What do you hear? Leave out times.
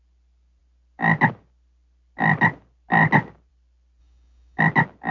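Animal calls in two runs.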